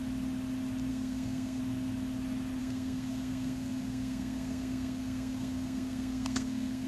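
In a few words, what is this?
hum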